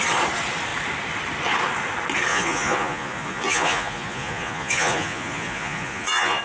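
Steel spatula scraping and stirring sliced mushrooms frying in a steel karahi over a low sizzle, in strokes about a second apart. A sharp ringing knock on the pan about six seconds in is the loudest sound.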